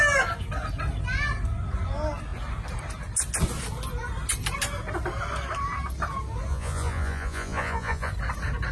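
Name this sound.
rooster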